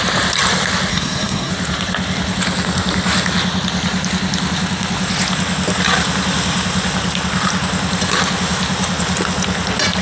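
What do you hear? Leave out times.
Battered banana flower pakoda deep-frying in hot oil in a large aluminium kadai, a steady sizzle.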